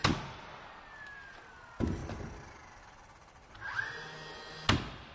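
Narrow crown stapler shooting staples into the wooden pocket door frame: two sharp shots about four and a half seconds apart, with a softer knock between them.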